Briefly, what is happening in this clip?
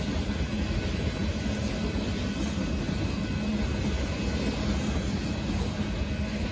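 Loaded freight train of rock-filled gondola cars rolling past at speed: a steady rumble and clatter of wheels over the rail joints.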